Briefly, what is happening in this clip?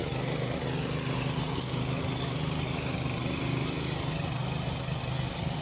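7.5 hp petrol engine of a power weeder running steadily while its rotary tines till the soil.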